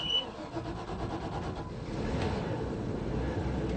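A small workboat's diesel engine, fuelled with filtered recycled French fry cooking oil, starting and running steadily. It grows a little louder from about two seconds in.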